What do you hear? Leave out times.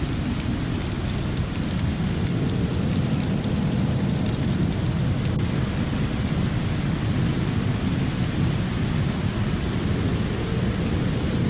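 Heavy rain pouring down steadily, with a deep rumble underneath that slowly swells and fades.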